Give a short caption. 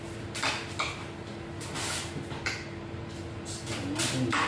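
Aluminium foil crinkling and rustling in short, irregular bursts as a whole fish is handled and stuffed on it, over a steady low hum.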